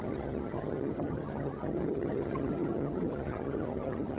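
Kayak paddle strokes in calm sea water: the blade dipping and splashing, with a steady patter of water dripping and trickling around the hull.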